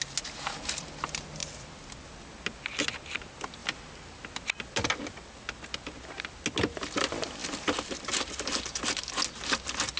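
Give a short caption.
Hard plastic interior trim being handled and fitted: irregular sharp clicks, knocks and rattles as the center console storage pocket is worked into its mounting clips.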